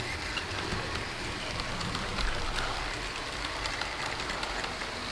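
Model Brighton Belle train running past on the layout's track: a steady rattle of wheels and motor with many small clicks, swelling briefly about two and a half seconds in.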